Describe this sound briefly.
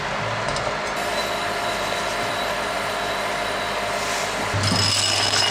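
Kitchen cooking sounds: a spoon clicks and taps lightly against a pan a few times.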